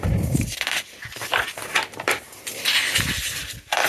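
Glossy magazine pages being handled and turned by hand: a series of short paper rustles and slides, with a soft bump or two as the page is laid flat.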